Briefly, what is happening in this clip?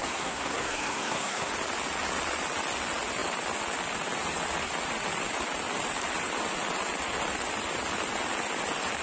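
Rain falling steadily: an even, unbroken hiss with no let-up.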